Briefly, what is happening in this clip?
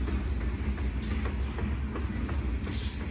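Freight train of CSX open-top hopper cars rolling past close by: a steady low rumble of wheels on rail with rapid clicking over the joints.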